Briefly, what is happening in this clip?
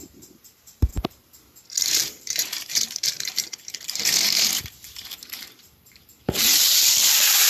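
Toy train engine being handled and pushed by hand along plastic toy track.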